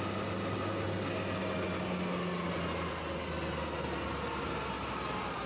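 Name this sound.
lathe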